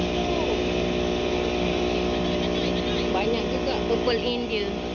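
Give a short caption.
A small boat's engine running at speed under way.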